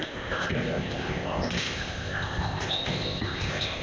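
Sharp hits of rackets on the shuttle or ball from several courts, echoing in a large gym over a steady murmur of players' voices.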